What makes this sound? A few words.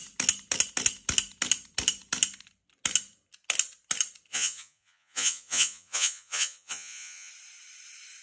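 airsoft pistol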